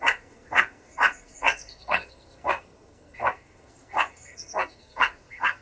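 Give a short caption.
Meerkat calling.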